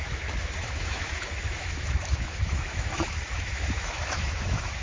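Wind buffeting the microphone in a gusty low rumble, with small waves lapping against shoreline rocks.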